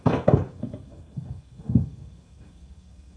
Recorded during inhouse construction work with H2N, no editing.